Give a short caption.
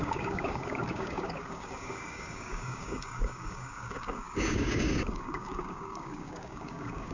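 Underwater sound through a GoPro's waterproof housing: a scuba diver breathing through a regulator.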